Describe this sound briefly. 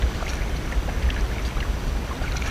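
Kayak paddling on calm water: the paddle blades dipping and dripping, with scattered small clicks and knocks, over a steady low rumble.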